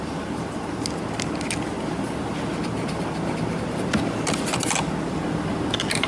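Eraser being picked up and rubbed over pencil lines on paper: a few scattered short clicks and scrubbing strokes, over a steady low background hum.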